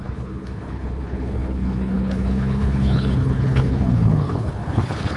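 A car's engine running close by, getting louder for about four seconds and then falling away. A single sharp knock comes near the end.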